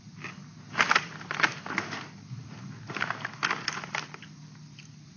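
Figure skate blades scraping across the ice in a series of short scrapes, in two clusters about half a second in and again around two and a half to three and a half seconds in, over a steady low hum.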